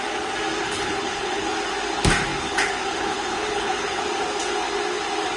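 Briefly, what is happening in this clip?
Steady hum and hiss of a kettle heating toward the boil.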